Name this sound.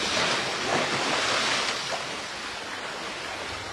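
ocean waves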